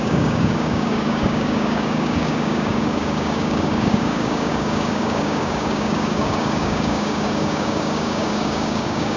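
Steady outdoor city-centre background noise: an even rushing hiss with a low, constant hum underneath.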